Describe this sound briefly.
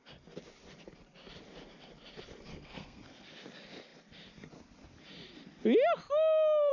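A wooden sled runs down a packed-snow track with a steady scraping hiss.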